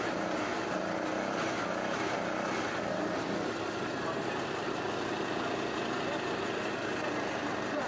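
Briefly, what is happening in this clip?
Small petrol engine of a portable hydraulic rescue-tool power unit running steadily while the hydraulic tools work on a car body, with a few sharp knocks.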